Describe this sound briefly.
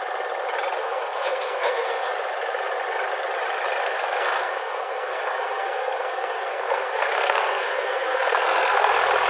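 JCB backhoe loader and farm tractor diesel engines running while the backhoe works soil into a tractor trolley, with rattling, scraping and clattering of earth and stones.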